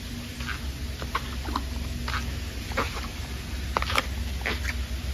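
Short chirping animal calls, about a dozen at irregular intervals, some rising slightly in pitch, over a steady low rumble.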